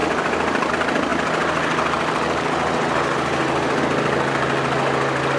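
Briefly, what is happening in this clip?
Robinson R44 Raven II helicopter hovering close to the ground, its six-cylinder Lycoming piston engine and rotor running loud and steady with a low beating pulse.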